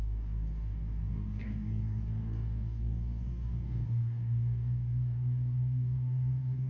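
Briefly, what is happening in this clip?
Boeing 777-300ER's GE90 turbofan engines being started, heard from inside the cabin.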